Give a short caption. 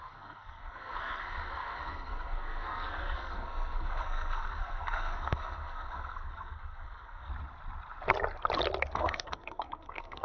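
River water sloshing and gurgling around a camera at the surface as an RC crawler truck churns through the shallows, over a steady low rumble. Several sharper splashes cut in.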